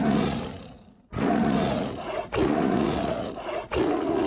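Tiger roaring: one long roar that fades out about a second in, then three more roars in quick succession.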